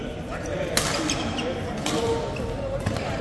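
Badminton racket strikes on a shuttlecock during a doubles rally: two sharp hits a little over a second apart, ringing in a large sports hall.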